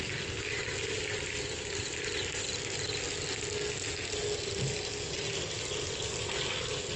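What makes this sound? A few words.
water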